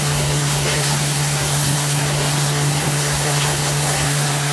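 Boat engine droning steadily with a constant low hum, under a steady rush of wind and water.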